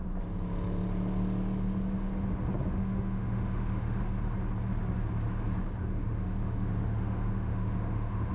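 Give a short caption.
Audi RS Q8's twin-turbo V8 exhaust, with its large resonator deleted, running steadily at highway speed, heard close to the tailpipes over road noise.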